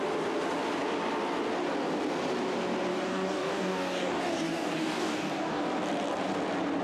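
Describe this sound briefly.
Several race-truck engines running hard around a dirt oval, their notes overlapping and wavering steadily as the trucks lap.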